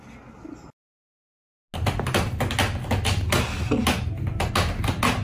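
Irregular scratching and clicking as a cat moves about and paws in a round cardboard scratcher bed, starting about one and a half seconds in after a brief silence.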